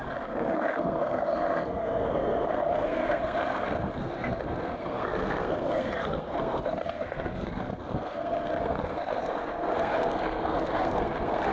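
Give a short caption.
Skateboard wheels rolling over rough asphalt: a steady rolling noise with scattered small clicks and knocks.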